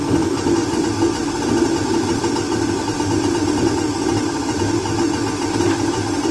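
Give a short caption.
A few sharp clicks and knocks of the blender jar being handled on its base.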